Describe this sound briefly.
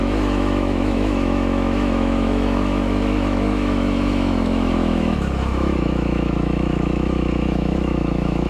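A Yamaha WR450F's single-cylinder four-stroke dirt-bike engine running under throttle on a rough trail.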